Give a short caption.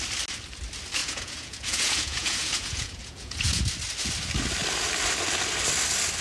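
Aluminium foil crinkling as it is folded and squeezed by hand around a bundle of dry wood shavings, a dense crackle that comes in bursts.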